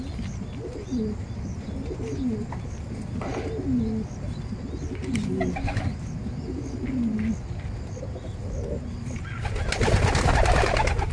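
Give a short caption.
Racing pigeons cooing over and over in short low calls, with a few bursts of wing flapping.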